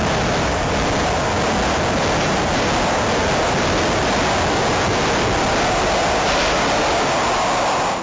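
Washington Metro subway train rushing past a station platform: a loud, steady roar of wheels and air that drops off sharply about seven and a half seconds in as the last car clears the platform.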